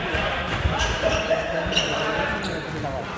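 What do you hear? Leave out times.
Futsal match sounds on an indoor hard court: the ball being kicked and bouncing in repeated short thuds, mixed with players' scattered shouts.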